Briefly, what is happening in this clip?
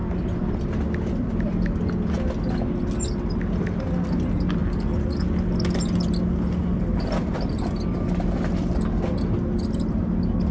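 A steady low mechanical hum, like a running engine or motor, with scattered light clicks and knocks.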